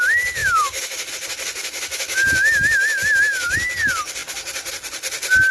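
A whistled call used to bring Birmingham Roller pigeons down into the loft, repeated every three seconds or so: a wavering trill that swoops up at the end and falls away.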